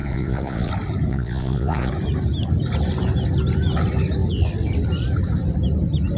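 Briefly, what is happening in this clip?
Many short bird chirps and whistles, scattered through, over a steady low rumble and the lap of water.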